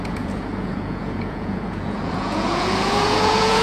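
Dell desktop computer's cooling fans running with a steady whoosh, then from about two and a half seconds in a whine rising in pitch as a fan spins up and levels off near the end: the machine powering up once the power-supply wire is bridged and its power light shows green.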